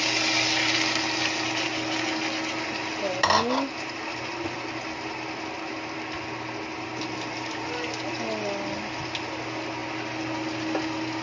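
Chicken livers and onions frying in oil in a pan, a steady sizzle over a constant low hum. There is a short louder noise about three and a half seconds in.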